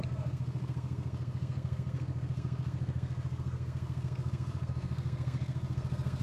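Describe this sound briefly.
Small boat's engine running steadily under way, a fast, even putter that does not change.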